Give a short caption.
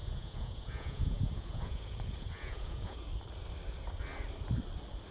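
Insects droning with a steady high-pitched buzz, over a low rumble.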